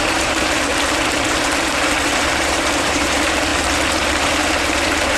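Steady noise of running water with a low, even hum under it.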